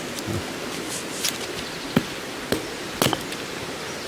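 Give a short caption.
Firewood being chopped into small pieces.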